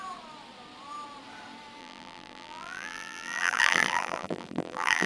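Two cats in a standoff, one drawn-out yowling caterwaul that sinks and then rises in pitch. It breaks into loud noisy hisses and scuffling about three and a half seconds in, with another burst near the end.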